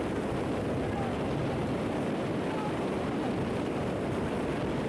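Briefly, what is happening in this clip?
Steady rumble of a motor launch's outboard engine under way, mixed with wind on the microphone and water noise.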